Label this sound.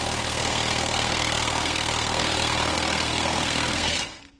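impact wrench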